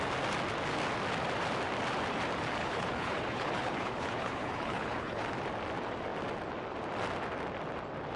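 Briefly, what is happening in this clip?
Mercury Cougar driving at speed, heard through a microphone on its hood.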